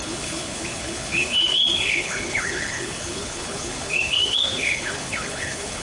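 A wild bird singing two short warbled phrases about two and a half seconds apart, each rising and then dropping in pitch.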